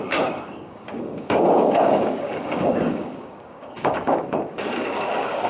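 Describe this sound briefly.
Knocks and bumps from a large curved wall panel being worked in through a trailer's doorway.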